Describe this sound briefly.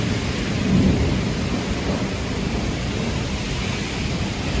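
Thunderstorm.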